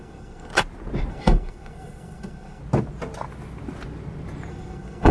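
A Fiat 500's door being opened and shut from inside: a handful of clicks and knocks from the handle and latch, then the door shut with a heavy thud about five seconds in, the loudest sound.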